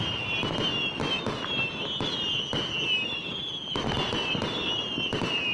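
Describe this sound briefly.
Aerial fireworks display.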